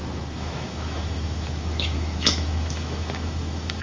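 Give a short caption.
A small bowl knocking and tapping against a slow cooker's stoneware crock as a cornstarch slurry is poured and tapped out over the chicken.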